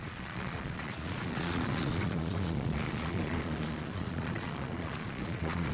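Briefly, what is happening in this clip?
Wind buffeting the microphone over the scrape of skis sliding on packed snow.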